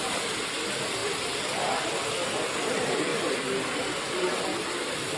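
Steady hubbub of many people talking at once, with no single voice standing out.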